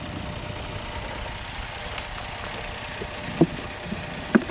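Dodge Nitro's V6 idling steadily while fed engine oil in place of gasoline. Over it come sharp plastic clicks, one about three and a half seconds in and a quick few near the end, as the air box clips are undone.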